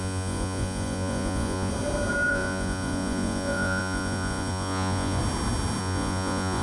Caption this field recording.
buzz of a small tram power distribution station aside the street.